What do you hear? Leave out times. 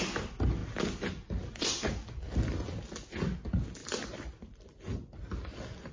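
Thick slime being squished, pressed and folded by hand: a run of irregular wet squelches, some much louder than others.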